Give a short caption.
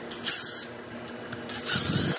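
Cordless impact tool spinning out already-loosened cam plate bolts in four short bursts, its motor whine rising and falling with each.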